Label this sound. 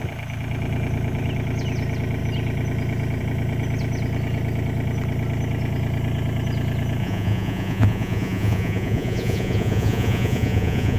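excavator engine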